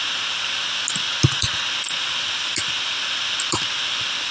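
Computer input clicks, about seven short sharp clicks spread irregularly from about a second in to near the end, over faint steady hiss.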